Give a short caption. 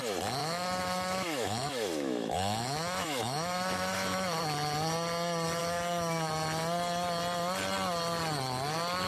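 Two-stroke petrol chainsaw cutting into a tree stump, its engine pitch sagging and recovering as the chain bites into the wood.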